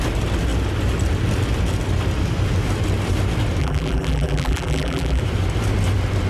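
Steady low rumble and roar of a Boeing 777 during landing, heard inside the cockpit.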